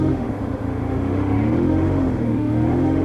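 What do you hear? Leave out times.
ATV engine working at low speed over rocky trail, its pitch rising and falling again and again as the throttle is worked.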